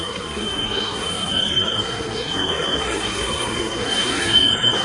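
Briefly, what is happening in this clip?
Fire alarm sounding one steady, unbroken high-pitched tone over a loud low rumble, the whole growing gradually louder.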